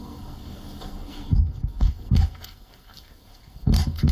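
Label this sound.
knocks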